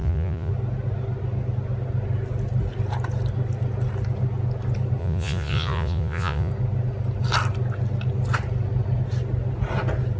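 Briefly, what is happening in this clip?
Wet bread stuffing soaked in milk and butter squelching as it is pushed by hand into the cavity of a raw chicken.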